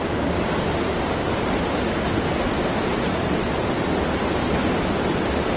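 Waterfall on a mountain creek, white water pouring over rocks in a steady, loud rush.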